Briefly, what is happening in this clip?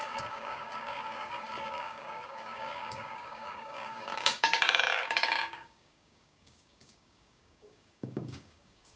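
Roulette ball rolling around the wheel's ball track with a steady whir that slowly fades.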